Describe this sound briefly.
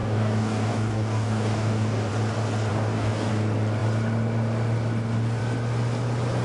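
Motorboat engine running at a steady low hum, with wind buffeting the microphone and water rushing past the hull.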